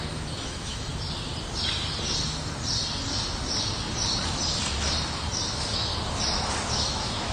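A bird chirping faintly and repeatedly, roughly twice a second, over a steady low room hum.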